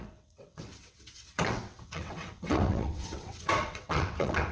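Irregular metal knocks and scrapes of a front coil spring being lifted and worked into its seat on the lower A-arm of a car's front suspension, with about half a dozen separate clunks.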